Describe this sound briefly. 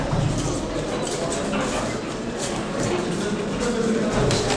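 Boxing gloves thudding as punches land in an amateur bout, mixed with footwork on the ring canvas, repeated impacts echoing in a large hall. Voices call out from around the ring.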